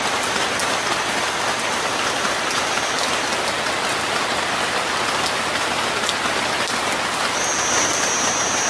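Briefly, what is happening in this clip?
Steady rain falling, an even hiss with a few sharper drop ticks.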